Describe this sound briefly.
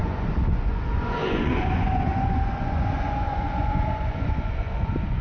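Electric multiple unit pulling away from the station: the traction motors whine, rising slightly in pitch as it gathers speed, over rumbling wheel and rail noise that fades as the train recedes. Wind buffets the microphone throughout.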